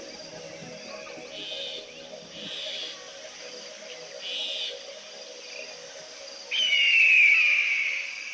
cologne, stadtgarten, parkradio installation
temporäre parkradio installation im rahmen von plan06 - artist: fs
project: klang raum garten/ sound in public spaces - in & outdoor nearfield recordings
6 May 2008, 21:56